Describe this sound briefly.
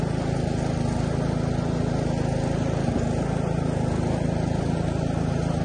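Westwood S1300 ride-on mower's petrol engine running steadily and loud as the mower drives along.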